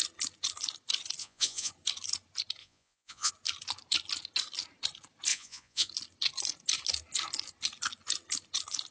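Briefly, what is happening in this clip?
An orangutan chewing with its mouth open.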